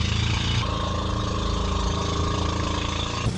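Boat engine running loudly and steadily, its sound shifting abruptly twice.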